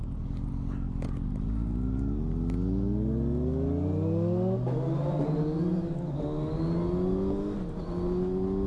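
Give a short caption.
Kawasaki Ninja 1000SX inline-four engine pulling hard up through the gears. Its pitch rises in several sweeps.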